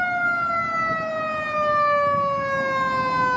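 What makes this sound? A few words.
fire siren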